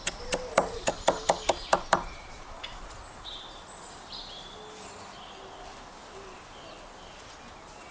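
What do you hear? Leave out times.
Large kitchen knife chopping fresh herbs on a wooden cutting board.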